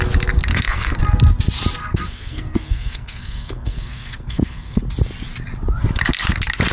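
Aerosol spray paint can hissing in repeated bursts, with short breaks between passes, as black paint goes onto a plastic motorcycle fender.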